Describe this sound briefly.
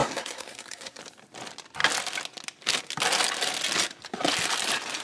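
Cardboard model-kit box being opened.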